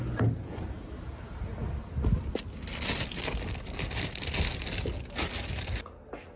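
Two dull thuds about half a second and half a second in, then a thin plastic bag crinkling and rustling as it is handled, from about two and a half seconds in until it stops suddenly near the end.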